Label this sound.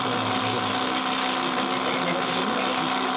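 applause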